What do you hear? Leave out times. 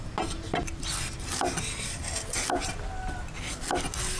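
Cleaver chopping on a thick wooden chopping block.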